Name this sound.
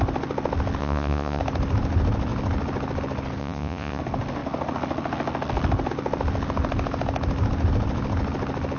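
helicopter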